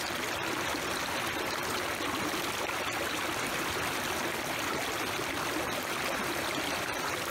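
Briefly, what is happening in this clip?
Mountain stream running over rocks.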